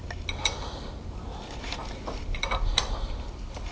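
Light metallic clicks and clinks of a ring spanner on the steel cap of a Suzuki DR650 front fork leg as the cap is fitted and tightened, in small clusters about half a second in and near three seconds in.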